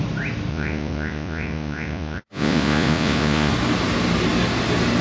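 Street traffic noise with a rapid run of short rising chirps in the first half. After an abrupt cut about halfway through, a louder steady traffic hum.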